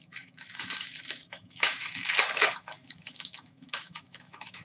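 A trading-card pack's wrapper being torn open and crinkled by hand, with rustles and small clicks as the cards inside are handled. The crinkling is loudest about two seconds in and stops near the end.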